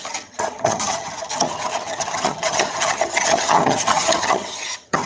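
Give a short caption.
Clear plastic blister packaging crackling and rustling as it is handled and pulled apart to free a computer mouse, full of sharp crinkles.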